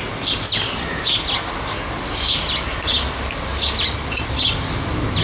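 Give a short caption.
Small birds chirping in the background, many short falling chirps, over a faint low hum.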